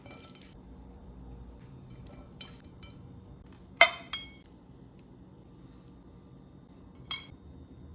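Metal kitchenware clinking: a few light taps, then a loud ringing clink about three and a half seconds in with a smaller one right after, and another clink near the end as a spoon works in a small metal cup.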